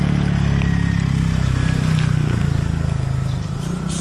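A motor vehicle's engine running, getting louder about a second in and then slowly fading away.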